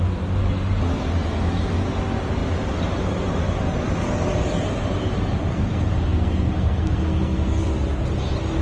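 Ram 1500 pickup's engine idling, a steady low exhaust rumble.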